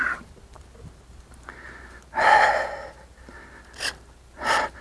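A man's audible breath out, a short noisy puff about two and a half seconds in, followed by two brief short noises near the end.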